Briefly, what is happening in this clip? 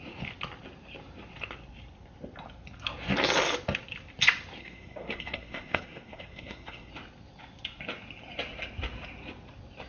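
Close-up eating sounds of a seafood boil being chewed.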